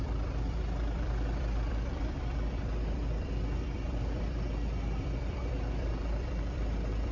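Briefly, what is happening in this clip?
Helicopter cabin noise: the engine and rotor run steadily and loudly, heavy at the low end, with a thin high whine on top.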